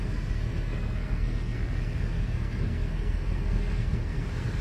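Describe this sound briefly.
Car cabin noise while driving: a steady low rumble of engine and tyres on the road, heard from inside the vehicle, swelling slightly now and then.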